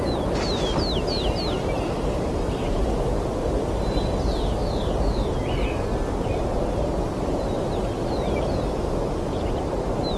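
A bird calling in runs of three or four quick, high, falling whistles, repeated several times, over a faint steady low background noise.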